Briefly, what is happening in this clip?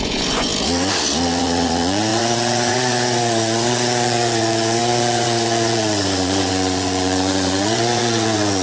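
Two-stroke chainsaw cutting firewood, its engine pitch rising and sagging again and again as the chain bites into the wood.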